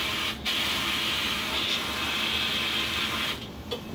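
Sandblast cabinet gun blasting a metal toy truck part: a loud, steady hiss of air and abrasive. It breaks off for a moment about half a second in, then runs on and stops shortly before the end, while the air line is giving trouble.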